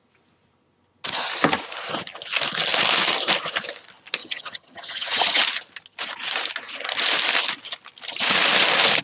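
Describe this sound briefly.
Scissors snipping and slicing through packing tape on a cardboard box, with sharp metal clicks, tape tearing and cardboard scraping.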